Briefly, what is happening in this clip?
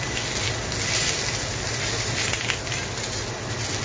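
Squash slices sizzling in oil in a hot cast iron skillet, a steady sizzle with occasional crackles and light tong contact as the slices are turned. A steady low fan hum runs beneath.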